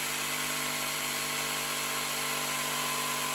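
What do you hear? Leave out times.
Makita 4329 orbital-action jigsaw running steadily as it cuts into the edge of a wooden worktop.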